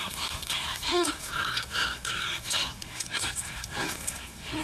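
A bag being rummaged through on the ground: rustling with scattered light clicks and clinks, and several short squeaky sounds spaced through it.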